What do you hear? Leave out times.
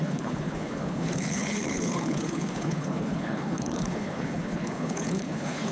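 Spinning reel ratcheting in about five short bursts while a hooked trout pulls against the bent rod.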